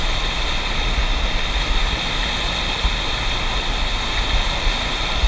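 Steady rush of water flowing over and below a lake spillway, an even hiss with no distinct events.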